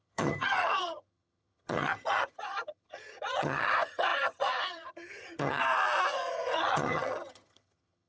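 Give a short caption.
A young man screaming and shrieking in about five loud, high-pitched outbursts without clear words: an acted mental breakdown.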